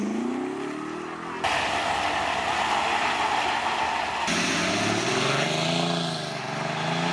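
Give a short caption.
Pickup truck engines revving, the pitch swinging up and down.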